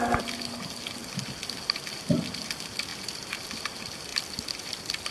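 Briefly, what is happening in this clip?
Underwater ambience heard through a camera in its housing: a steady, dense crackle of tiny clicks.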